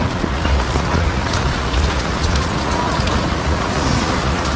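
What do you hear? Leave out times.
Steady rain falling on surfaces, a dense even hiss with many fine drop ticks.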